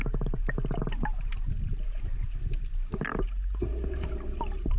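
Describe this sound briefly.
Water gurgling and splashing close to the microphone.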